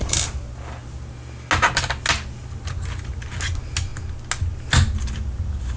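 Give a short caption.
Irregular clicks and taps of hard plastic parts and small screws being handled as a membrane keyboard's casing is taken apart by hand, over a low steady hum.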